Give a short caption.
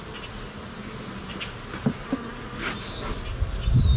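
Honeybees buzzing steadily around an open hive, with a few light clicks.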